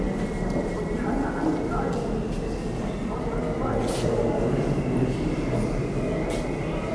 sound of a video documentation about a fluxus happening during the beuys exhibition -parallel people talking and walking
soundmap d - social ambiences, art spaces and topographic field recordings